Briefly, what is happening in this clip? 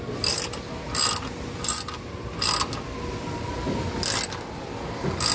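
Hand ratchet with an 11 mm socket clicking as it is swung back and forth, snugging down valve cover bolts.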